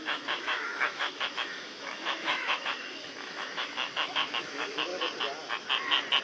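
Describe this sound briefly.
Asian openbill stork bill-clattering.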